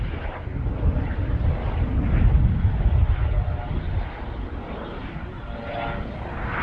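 Airbus H135 helicopter in flight: steady rotor and turbine noise with a deep rumble, swelling a little about two and a half seconds in.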